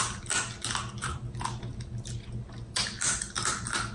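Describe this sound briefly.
Close-miked mouth sounds of eating snow crab: lips smacking and sucking as meat and sauce are licked off the fingers. It comes as an irregular run of wet clicks with a few longer slurps.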